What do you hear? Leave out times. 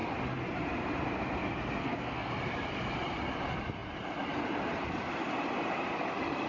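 Electric commuter train of the KRL Commuter Line, an ex-Tokyo Metro 6000 series set, running past at close range: a steady rolling noise of wheels on rail with a low hum.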